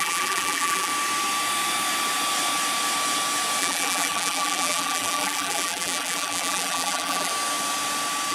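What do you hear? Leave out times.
Hair dryer running steadily, a constant rush of air with a thin high whine, drying freshly applied fabric paint so it can be worked over again.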